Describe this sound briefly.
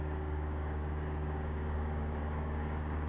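Light single-engine propeller aircraft heard from inside the cockpit during aerobatics: steady engine and propeller drone under loud rushing airflow.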